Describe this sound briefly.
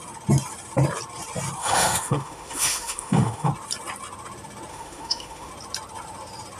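Close-up wet chewing and mouth noises of someone eating a soft banana.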